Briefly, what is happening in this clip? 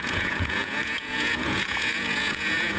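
Honda 250R motocross bike's engine revving hard and rising and falling in pitch, heard from the onboard camera, with wind buffeting the microphone and other dirt bikes racing close by.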